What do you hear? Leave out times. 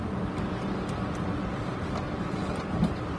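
Steady background hum.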